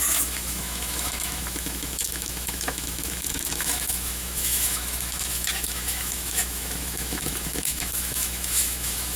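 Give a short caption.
Plastic model-kit parts clicking and snapping as they are pressed together, handled and set down on a cutting mat: about a dozen scattered sharp clicks and a brief rustle, over a steady low hum.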